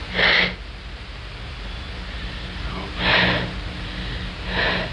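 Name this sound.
breathing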